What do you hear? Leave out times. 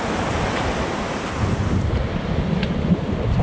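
Small surf breaking and washing up a sandy beach in rolling surges, with wind buffeting the microphone.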